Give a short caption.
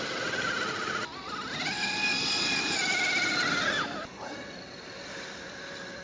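Axial SCX6 RC crawler's electric drive motor and geartrain whining under throttle.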